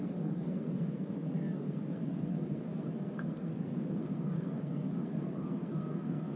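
A steady low rumble of outdoor background noise, with faint, high bird chirps scattered through it and a string of short chirps from about three and a half to six and a half seconds in.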